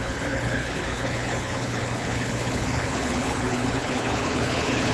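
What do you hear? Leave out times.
Mexico City Metro train pulling out of the station, its electric traction motors whining and rising steadily in pitch as it speeds up. Underneath is a steady low hum from the trains standing at the platform.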